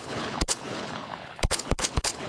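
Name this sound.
rifle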